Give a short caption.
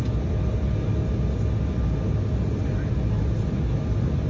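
Loud, steady cabin noise inside an Embraer 175 jet airliner on descent: its General Electric CF34 turbofan engines and the airflow make a constant low rumble, with a faint steady hum over it.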